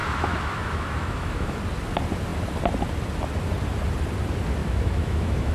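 Low wind rumble on the microphone of a body-worn camera moving through dry woodland, with two sharp clicks about one and a half and two and a half seconds in.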